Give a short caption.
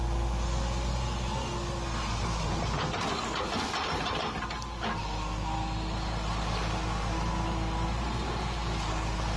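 Volvo EW145B excavator's diesel engine running steadily with a constant hum.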